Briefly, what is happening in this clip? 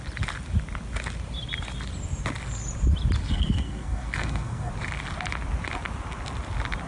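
Footsteps on dry, rough ground.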